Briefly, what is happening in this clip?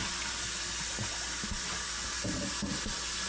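Kitchen tap running steadily into a metal sink while cutting boards are rinsed under it, with a few short knocks and clatters as the boards are handled.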